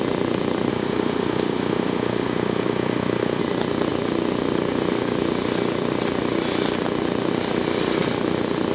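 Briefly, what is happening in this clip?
A faint, steady low hum with no rise or fall, and a few faint ticks.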